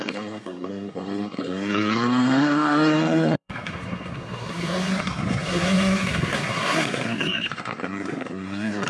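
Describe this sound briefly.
Two rally cars come in at speed on a gravel stage. First a Toyota Yaris Proto's engine rises in pitch as it accelerates towards the spectators.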